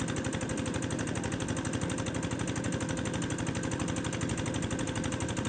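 Kubota DC688Q combine harvester, fitted with the engine of a DC95, running steadily while harvesting rice: a diesel engine with a fast, even pulsing clatter.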